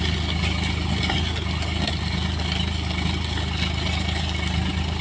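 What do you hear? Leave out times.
Swaraj 744 FE tractor's three-cylinder diesel engine running steadily under load while pulling a reversible disc plough.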